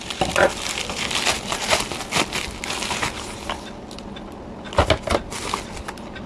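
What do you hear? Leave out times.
Scissors cutting open a plastic mailer bag.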